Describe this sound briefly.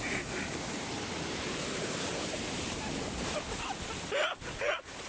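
Shallow sea surf breaking and rushing close by, with wind buffeting the microphone.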